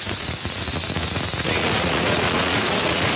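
10 HP twin-cylinder air compressor pump running with a rapid tak-tak knocking. About one and a half seconds in, a steady hiss of air joins in. The owner suspects a faulty non-return valve behind the knocking.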